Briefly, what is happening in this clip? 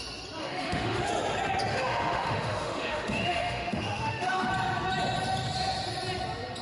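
Basketball being dribbled on a hardwood gym floor, a run of bounces echoing in a large hall, with players' voices calling out over it.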